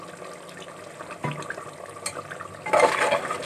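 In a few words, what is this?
water pouring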